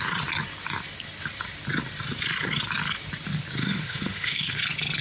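Cat chewing and crunching small bits of food off the floor in irregular bursts, with a low rumble underneath.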